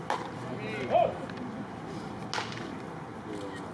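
A pitched baseball hitting the catcher's leather mitt with a sharp pop just after release, followed a second later by a short shout. Another sharp pop comes a little past halfway through.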